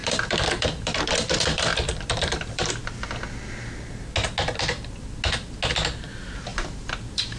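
Typing on a computer keyboard: a quick run of keystrokes for about three seconds, a short pause, then a slower run of separate keystrokes.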